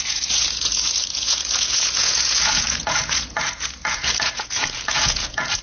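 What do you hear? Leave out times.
Crinkling and rustling of thin plastic gloves and food wrapping being handled.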